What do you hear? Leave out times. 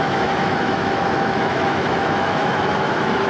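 Road cold milling machine running steadily as its cutting drum grinds off the asphalt surface and its conveyor loads the cuttings into a dump truck.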